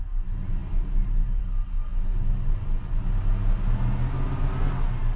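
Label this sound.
truck engine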